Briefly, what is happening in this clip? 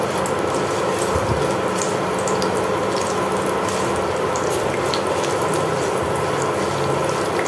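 Garlic cloves frying in a little oil in a nonstick wok.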